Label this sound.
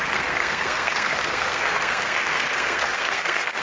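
audience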